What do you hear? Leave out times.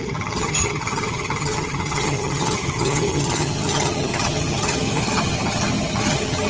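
XCMG XF140C hydraulic excavator's diesel engine running steadily under load as the machine digs, swings and dumps a bucket of soil.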